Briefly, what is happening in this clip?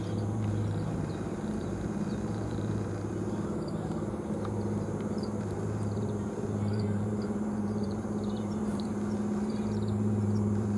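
A steady low mechanical hum, like an idling engine, with several even overtones, under faint scattered high ticks.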